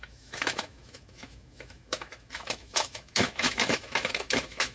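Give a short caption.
Plastic packaging bag crinkling and tearing as it is opened by hand.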